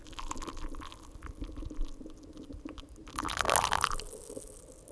Soundscapes > Indoors
Pouring Coffee from Italian Moka into a Cup
The sound of pouring coffee from a Bialetti Moka into a cup
bar, breakfast, field-recording, Pouring, Bialetti, italy, coffee, moka, machine, espresso, cup